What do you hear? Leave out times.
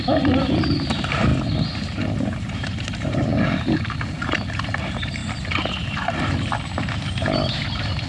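Herd of wild boar feeding and scuffling over food.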